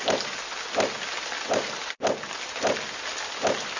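Sharp, evenly spaced clicks, about one every three-quarters of a second, over a steady hiss, with a brief dropout about two seconds in.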